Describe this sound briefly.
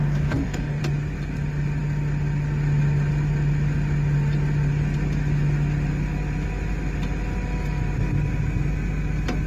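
Diesel truck engines running steadily while a tow truck's winch drags a stuck Isuzu box truck out of the mud over gravel, with scattered clicks and crunches.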